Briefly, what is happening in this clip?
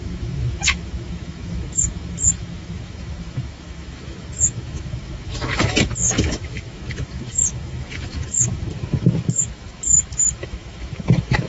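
Marmoset giving short, very high-pitched chirps, about a dozen spread irregularly, with a few soft knocks and rustles in between.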